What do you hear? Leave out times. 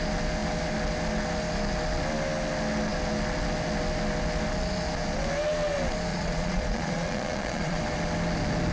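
Latrax Alias quadcopter's electric motors and propellers whirring steadily in flight, heard up close from the camera on board, a constant whine that wavers slightly in pitch as the throttle shifts.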